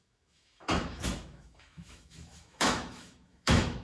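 Front-loading laundry machine door being swung open and shut a few times to test it after its hinges were moved to the other side, each close a sharp knock as it latches, the loudest near the end.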